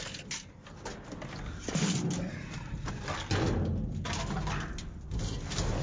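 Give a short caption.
Trash being rummaged through inside a metal dumpster: cardboard, paper and plastic rustling and clattering, with a few heavier thumps and knocks.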